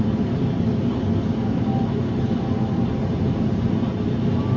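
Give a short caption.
Steady low rumble and hum of a Dresden tram standing at a stop, heard from the driver's cab, while another tram just ahead pulls away along the track.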